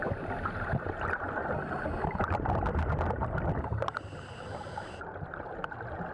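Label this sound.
scuba regulator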